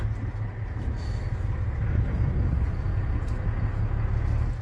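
Steady low rumble aboard a fishing boat at sea: the boat's engine running, mixed with wind and water noise.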